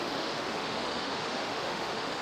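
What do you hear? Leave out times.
Steady rushing noise with no distinct calls or knocks.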